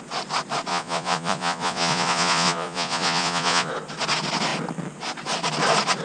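A cloth rag being rubbed briskly back and forth along the bead of a mountain-bike tubeless tyre, in quick rhythmic strokes about five a second. The bead is being wiped clean of dirt so the tyre will seat on the rim.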